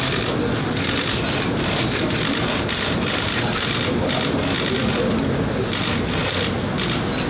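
Many press cameras' shutters clicking in quick, overlapping runs, faint.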